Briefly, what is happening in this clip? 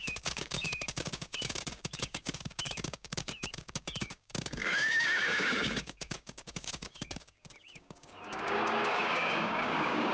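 Horses whinnying over the fast clatter of many hooves cantering on sand.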